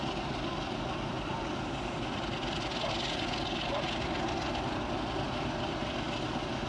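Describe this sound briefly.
CP Alco diesel locomotive's 12-251 engine idling steadily, with a few faint clanks and short swells of hiss now and then.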